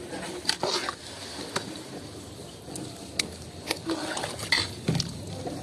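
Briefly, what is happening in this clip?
Long-handled metal skimmer stirring rice in boiling water in a large metal pot, with irregular scrapes and clinks of metal against the pot.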